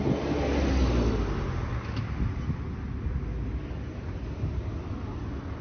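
An engine droning with a deep rumble, swelling about half a second in and then easing off to a steady level.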